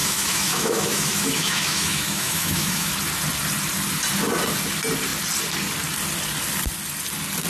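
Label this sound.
frying food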